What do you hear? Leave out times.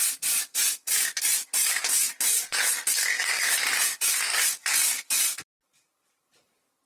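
Aerosol spray can hissing in a long run of short bursts in quick succession.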